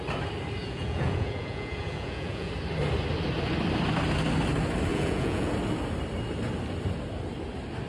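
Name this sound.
freight train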